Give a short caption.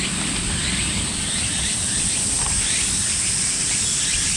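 Insects droning steadily at a high pitch.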